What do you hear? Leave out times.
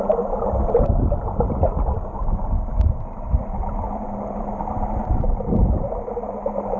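Underwater sound heard through an action camera's waterproof housing: muffled churning and gurgling of water with irregular low thumps as the swimmer moves, over a steady low hum.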